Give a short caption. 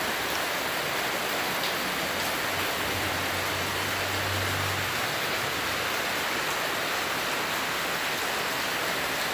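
A steady, even hiss.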